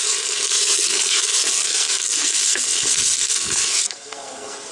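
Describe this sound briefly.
Peeled garlic, onions, curry leaves and green chillies frying in hot sesame oil in a clay pot, sizzling and crackling as a wooden stick stirs them.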